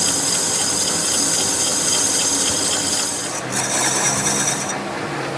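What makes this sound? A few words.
hiss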